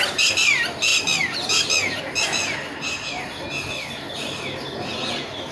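A bird calling over and over: short squawks that each drop in pitch, about three a second, growing fainter and dying away by about halfway through.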